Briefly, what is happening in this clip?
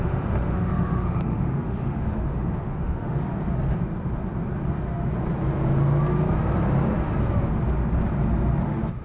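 Porsche 993 GT2's air-cooled twin-turbo flat-six heard from inside the cabin, pulling hard under acceleration: its pitch rises again and again and drops back at each gear change, over steady road noise.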